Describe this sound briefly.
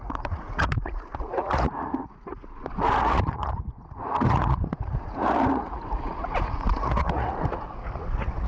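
Seawater sloshing, splashing and gurgling close over the microphone in irregular loud surges, with sharp crackles of spray.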